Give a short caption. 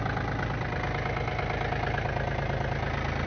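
Yanmar F195 compact tractor's diesel engine idling steadily.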